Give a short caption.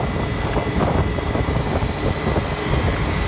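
Two-stroke moped engine running steadily at speed while being ridden, its note holding level.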